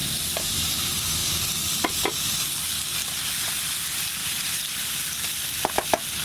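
Sliced pork belly and pork shoulder sizzling steadily in a hot dry pan with no oil, frying in their own rendering fat. A wooden spatula stirring the meat knocks against the pan a few times, about two seconds in and again near the end.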